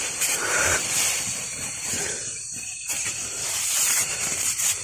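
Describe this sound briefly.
Steady hiss of night insects, with a few soft rustles of movement.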